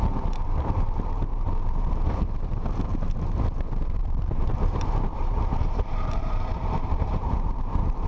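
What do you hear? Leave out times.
Toyota GR86's 2.4-litre flat-four engine driven hard, heard from inside the cabin over heavy road and wind noise. The revs climb and fall through upshifts and downshifts.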